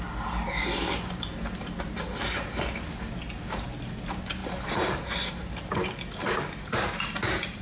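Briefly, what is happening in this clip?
Eating sounds from a bowl of hotpot: soft, wet slurping and chewing.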